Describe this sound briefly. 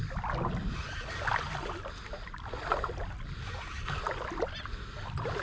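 Shallow marsh water sloshing and splashing in repeated strokes, with wind rumbling on the microphone.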